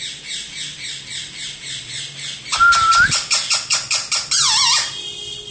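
Rose-ringed (Indian ringneck) parakeet calling. Quieter repeated chirps give way, about three seconds in, to a loud clear whistle and a fast run of sharp squawks, about six a second. A warbling trill ends the calls about five seconds in.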